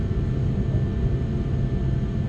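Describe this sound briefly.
Steady cabin noise inside an Airbus A330-200 on the ground after landing: idling jet engines and cabin air make a constant low hum with several steady whining tones above it.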